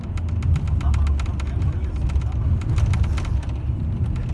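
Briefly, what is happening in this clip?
Low rumble of engine and road noise inside a moving bus.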